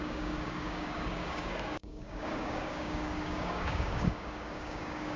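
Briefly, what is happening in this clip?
Cummins LTA-10G1 turbocharged diesel engine of a 200 kW generator set running steadily at its governed 1,800 rpm, a constant low hum.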